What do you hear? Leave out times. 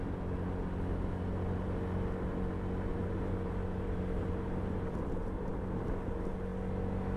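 Suzuki Address 110 scooter's engine running steadily while riding.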